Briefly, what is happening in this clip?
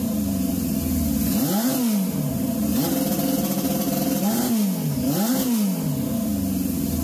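Turbocharged Honda CB750 SOHC inline-four engine idling and revved in short, sharp throttle blips, mostly in pairs.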